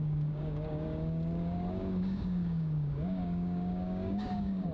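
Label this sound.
car engine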